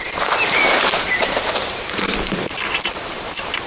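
Eurasian woodcock in roding flight giving faint, repeated sharp high squeaks in short clusters. A single sharp click comes about two seconds in.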